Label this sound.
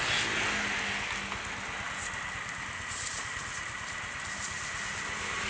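vehicle engine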